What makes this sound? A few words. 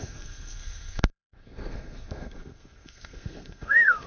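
frying pan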